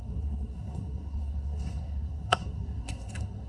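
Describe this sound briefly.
Soldering iron tip tapping against a circuit board's pins and solder pads while a component is soldered in: scattered light clicks.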